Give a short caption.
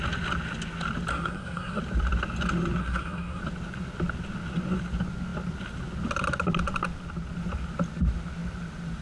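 Water rushing along the hull of a small sailing yacht under way, with wind buffeting the microphone as a low rumble.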